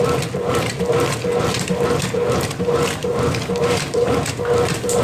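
1993 Brastemp Mondial BLL22 top-loading washing machine agitating in its wash stage: the agitator and its drive reverse back and forth in a steady rhythm, about two to three strokes a second, with water and suds sloshing in the tub.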